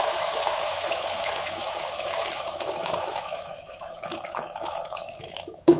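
Water being poured into a hot pan of cooking chicken and greens: a steady splashing hiss that tapers off about two to three seconds in, leaving scattered drips and small clicks.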